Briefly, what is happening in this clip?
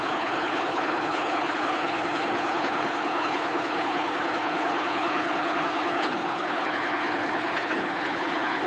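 Heavy engine of the rail-mounted mobile flash butt welding machine running steadily with a loud rushing noise.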